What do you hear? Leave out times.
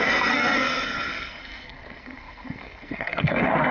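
A scuba diver breathing through a regulator underwater.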